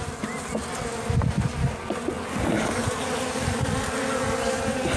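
Honeybees humming steadily around an open hive. A few short knocks and clicks of the wooden frames being handled come about one and a half to two and a half seconds in.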